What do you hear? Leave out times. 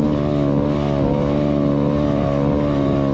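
KXD 612 Pro pit bike engine running under way, held at a steady high note that wavers slightly.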